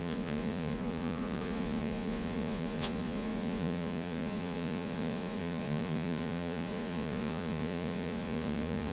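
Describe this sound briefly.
Lock pick working the pins inside an Assa Ruko Flexcore high-security cylinder.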